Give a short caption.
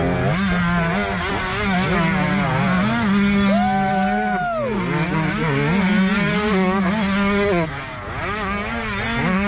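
Two 125cc two-stroke dirt bikes ridden slowly in tight turns in sand, their engines revved and blipped on and off so the pitch keeps rising and falling.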